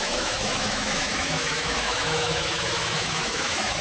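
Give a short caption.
Pressure washer engine running steadily.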